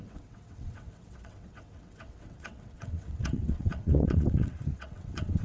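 Light metallic clicks from a Solex 30 PICT-1 carburettor's throttle shaft and linkage as it is worked by hand, the sign of play in the worn throttle shaft. Low rumbling bursts grow louder from about halfway through.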